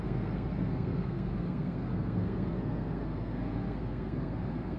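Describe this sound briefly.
Steady road and engine noise heard from inside a moving car's cabin, a low, even rumble at constant speed.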